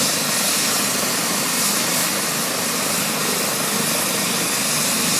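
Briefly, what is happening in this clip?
Eurocopter EC135 trauma helicopter's turbine engines running on the ground: a steady hiss with a thin high whine.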